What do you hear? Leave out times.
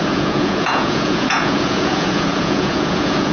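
Steady low rumbling background noise.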